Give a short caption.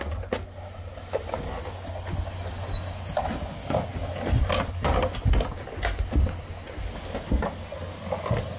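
Hard plastic toy tractor and trailer pushed over carpet by hand: scattered clicks and knocks of plastic parts and wheels, with a few brief high chirps now and then.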